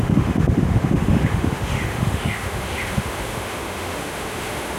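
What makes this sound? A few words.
wind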